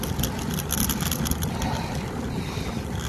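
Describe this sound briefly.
Wind buffeting the microphone of a phone on a moving bicycle: a steady low rumble with frequent crackles.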